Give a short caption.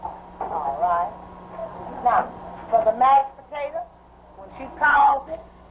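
A woman's voice speaking in short phrases to a class, heard on an old Super 8 film soundtrack with a steady low hum beneath.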